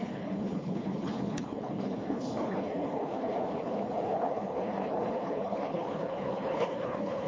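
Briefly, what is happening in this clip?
Madrid metro train pulling out of the station and accelerating into the tunnel, heard from inside the carriage.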